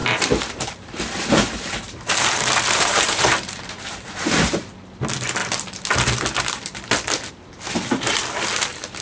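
Clear plastic bags crinkling and rustling as they are handled and moved, in irregular bouts with short pauses between.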